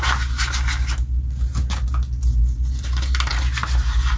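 Paper banknotes and a clear plastic binder pouch being handled, giving a soft rustling and scratching that is busiest in the first second. A steady low hum runs underneath.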